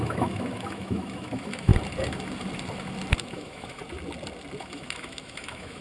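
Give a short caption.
Scuba diver's exhaled breath bubbling out of the regulator, heard underwater.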